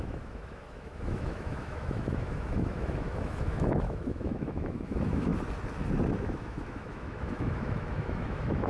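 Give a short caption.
Wind buffeting the camera microphone as it is carried along at riding speed on a Onewheel: a rough, low rumble that swells and fades in gusts.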